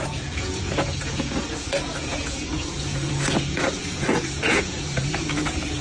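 A metal spoon scraping and clicking inside a plastic jar as peanut butter is scooped out into a metal bowl: a few sharp clicks, the loudest about one and a half seconds in and a cluster near the middle. A low steady hum runs underneath.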